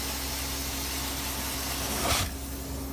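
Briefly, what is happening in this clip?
Truck-mounted carpet steam-cleaning unit running while its extraction wand is drawn over carpet: a steady hiss of water and air being sucked up, over the even drone of the machine.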